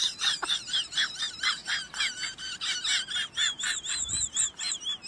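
Rapid high-pitched chirping, about five chirps a second, turning into a high wavering whistle in the second half.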